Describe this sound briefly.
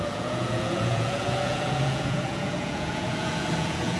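Double-deck electric suburban train pulling away from the platform. Its traction motors whine upward in pitch as it gathers speed.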